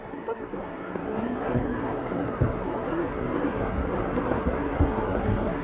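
River rapids rushing past: a steady, even wash of water that grows a little louder over the first second, with occasional low thumps.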